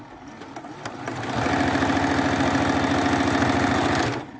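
Electric sewing machine stitching a straight seam through two layers of quilting cotton: it starts about one and a half seconds in, runs at a steady speed with a fast even needle rhythm for about three seconds, then stops.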